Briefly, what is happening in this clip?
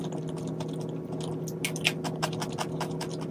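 Eating sounds: chewing, with many short sharp clicks of metal chopsticks against the bowl, over a steady low hum.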